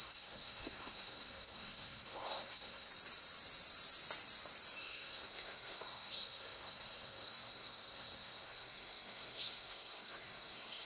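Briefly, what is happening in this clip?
Dense night chorus of insects: a steady, high, shrill buzzing trill.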